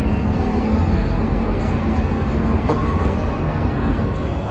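Steady low rumble of city traffic heard from a distance, with a faint hum that fades partway through and a single sharp click about three seconds in.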